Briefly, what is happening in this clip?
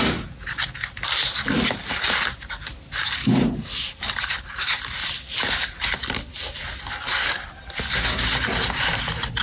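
Hands handling craft materials, with irregular scraping and rubbing and a few sharp knocks.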